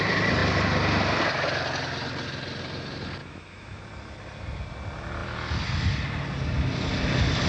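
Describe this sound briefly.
Off-road motorcycles riding along a dirt track, their engines swelling as they come near and fading as they move off, several times over, with revving in between.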